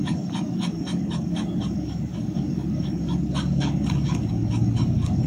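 Felt-tip sketch pen drawing on a wooden ice-cream stick: a quick series of faint scratchy strokes, about four a second.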